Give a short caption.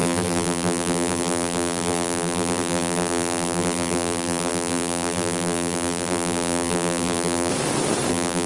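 Steady heavy rain.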